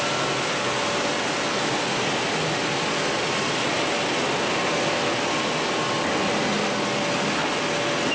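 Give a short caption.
A Julun SPG automatic granite polishing line running: a steady, even rushing noise.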